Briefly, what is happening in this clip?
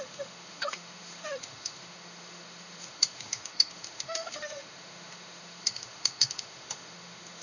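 Mukbang eating sounds: scattered clicks of a spoon against a rice bowl and of shrimp being handled and peeled, with wet finger-sucking and chewing, over a steady low hum.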